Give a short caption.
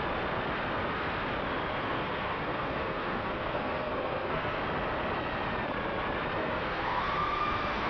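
FPV quadcopter's electric motors and propellers whining over a loud rush of air, as heard from a camera mounted on the drone.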